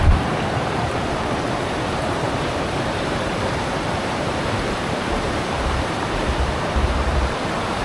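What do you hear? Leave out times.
Fast-flowing mountain river rushing steadily.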